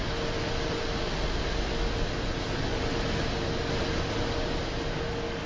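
Steady engine and road noise inside a moving tour coach, with a faint steady whine running through it.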